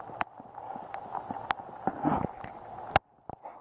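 Steady hiss of rain on a walk along a wet path, with scattered sharp knocks of footsteps and of the camera being handled. The sound briefly cuts out a little after three seconds in.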